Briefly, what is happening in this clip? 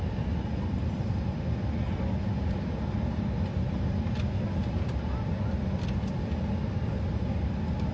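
Steady low drone of a passenger airliner's cabin in flight, engine and airflow noise at an even level.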